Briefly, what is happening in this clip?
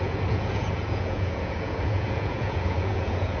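Container flat wagons of a freight train rolling past, a steady rumble of steel wheels on the rails.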